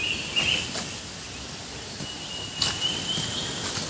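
Hiker's footsteps scuffing on a dirt and leaf-litter forest trail, a few separate steps, faint. A thin, high call holding one pitch sounds twice in the surrounding forest.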